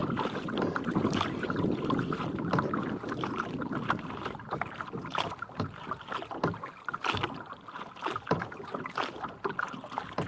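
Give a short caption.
Water lapping and splashing against the plastic hull of a kayak under way.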